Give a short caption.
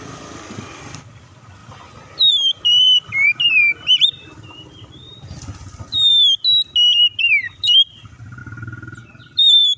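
Oriental magpie-robin (kacer) singing: loud whistled phrases that sweep up and down in pitch, in several bouts broken by short pauses.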